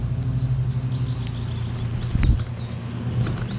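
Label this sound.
bird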